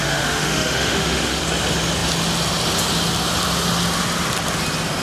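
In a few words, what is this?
car engine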